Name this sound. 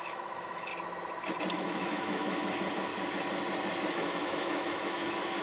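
lathe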